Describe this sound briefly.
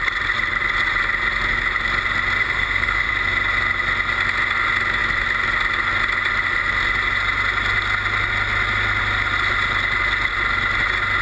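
Quarter midget race car's small single-cylinder engine running hard and steady around an oval, heard from on board the car, with constant loud engine and air noise and no big changes in pitch.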